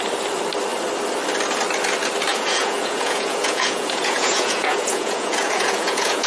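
Scissors snipping through a photo print, a run of short, irregular cuts trimming a strip off its bottom edge.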